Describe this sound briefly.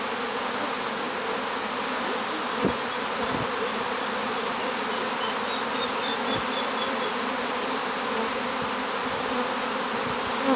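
A swarm of honey bees buzzing steadily as it flies in and moves into a wooden hive box: the dense, even hum of thousands of wingbeats.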